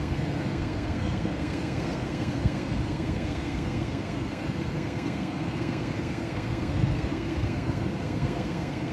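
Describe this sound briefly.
A river in flood rushing over and around a low-level bridge: a steady, deep rumble of fast water, with now and then a brief knock.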